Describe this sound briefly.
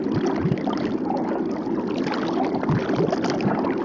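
Steady water noise, rushing and gurgling, with many faint clicks scattered through it.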